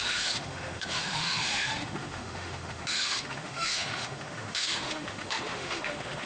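Repeated scraping strokes of a large metal ladle working through rice in a big cooking pot, with the hiss and sizzle of the steaming rice under them.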